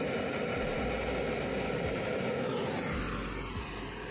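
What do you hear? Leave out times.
Brazing torch flame burning with a steady rushing noise while brazing a copper refrigerant line onto a replacement freezer compressor.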